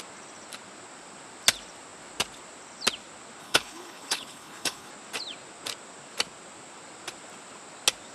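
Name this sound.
hoe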